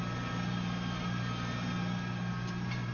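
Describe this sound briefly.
Tractor diesel engine running steadily under load while pulling a tillage implement through the soil, burning about 2.5 to 3 litres of fuel.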